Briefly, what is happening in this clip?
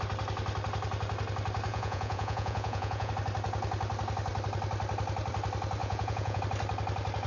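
Two-wheel walking power tiller's single-cylinder diesel engine running steadily under load with a rapid, even chugging, driving its rotary tiller through the soil.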